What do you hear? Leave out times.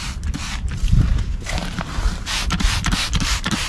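A microfiber towel rubbing and wiping over a car's interior plastic trim and seat in quick repeated strokes, with short squirts of a trigger spray bottle of cleaner.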